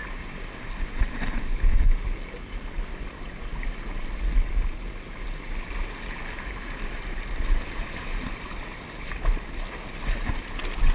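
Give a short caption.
Wind buffeting the GoPro's microphone over rushing river water.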